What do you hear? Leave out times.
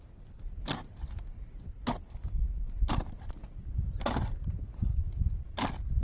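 A long-handled shovel digging into hard, stony earth.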